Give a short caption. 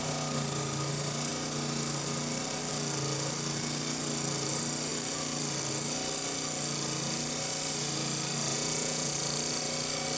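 Lortone TS-10 10-inch lapidary trim saw's diamond blade grinding steadily through a small piece of very hard aquamarine, a loud hiss over the motor's hum.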